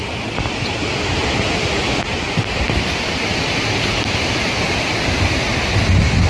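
Steady rushing of wind through the trees, with gusts buffeting the microphone about six seconds in.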